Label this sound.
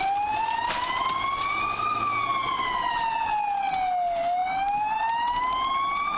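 siren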